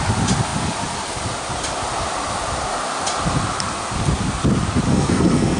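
Wind buffeting the microphone in gusts, a low rumble that grows louder in the second half.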